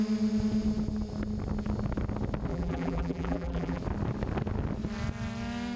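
Hexacopter drone's electric motors and propellers whining steadily, heard from the drone's own camera microphone. Wind buffets the microphone through the middle, and the motor pitch shifts slightly near the end.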